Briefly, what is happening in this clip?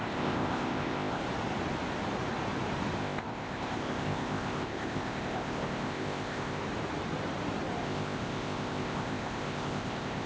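River white water rushing over rock ledges in rapids and a small cascade.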